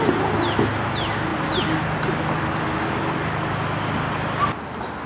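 Birds chirping: short, falling calls repeated about every half second, over a steady background noise that drops away abruptly near the end.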